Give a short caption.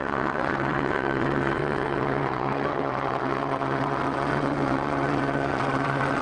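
Helicopter circling overhead: a steady, loud drone with a constant low hum that runs through without a break, over indistinct voices.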